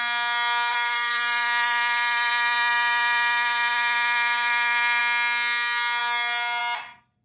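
Fire alarm horn sounding a continuous, steady buzzy tone for a general fire alarm on a Kidde Gemini panel. It cuts off abruptly about six and a half seconds in when the alarm is silenced at the panel.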